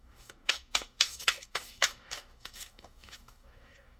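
A tarot deck shuffled by hand: a series of sharp card slaps and flicks, irregular, about three a second.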